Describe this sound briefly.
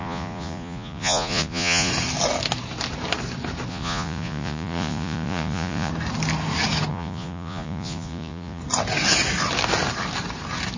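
Tortilla chips crunching as a person bites and chews them.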